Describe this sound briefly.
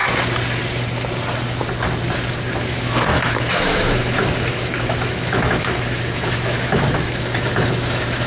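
Chicken curry sizzling as it cooks down in the pot, with scattered knocks and clicks as spice jars and packages are picked up and set down on the counter.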